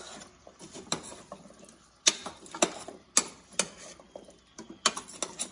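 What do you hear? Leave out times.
Spoon stirring chicken, potato and carrot chunks in a stainless steel pot, knocking and scraping against the pot's sides in an irregular run of sharp clinks.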